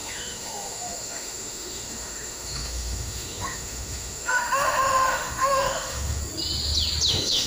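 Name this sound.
rooster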